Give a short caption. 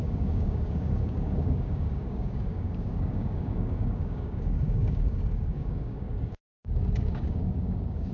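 Steady low road and engine rumble inside a moving Toyota Kijang Innova Reborn at highway speed.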